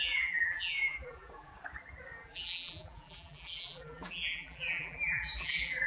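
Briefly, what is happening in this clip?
Birds chirping busily, many short falling chirps in quick runs, with the scrape of a wooden spatula stirring a thick paste in an aluminium wok underneath.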